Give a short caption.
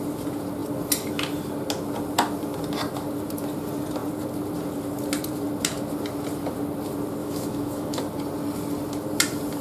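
Scattered light clicks and taps of hands fitting plastic brake-hose clips and a cover onto a motorcycle's front fork leg.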